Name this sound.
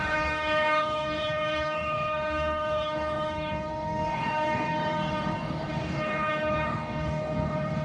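train horn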